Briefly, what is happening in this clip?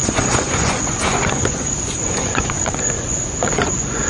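Night insects trilling in one steady high-pitched tone, with scattered light clicks and rustles over it.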